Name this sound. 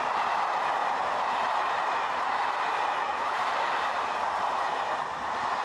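passenger train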